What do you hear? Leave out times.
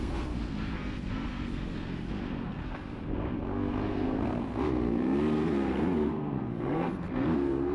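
Motocross dirt bike engine revving as it is ridden around the track, its pitch climbing and dropping again and again with the throttle, over a steady low rumble.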